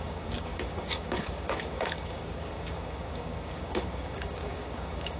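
Soft eating sounds as ramen noodles are eaten with a fork from a plastic bowl: a scattering of small clicks and smacks from chewing and the fork over near silence, the sharpest about two seconds in and another at four seconds.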